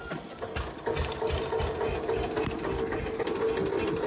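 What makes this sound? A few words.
tractor engine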